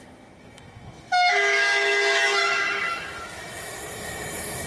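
Horn of an approaching electric passenger train, sounded in answer to someone waving from the platform. A brief high note steps down to a longer low note about a second in, lasting about two seconds before fading.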